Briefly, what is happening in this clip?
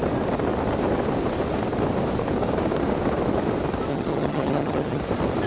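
Wind buffeting the microphone: a steady, dense low rush with an uneven rumble underneath and no clear engine tone.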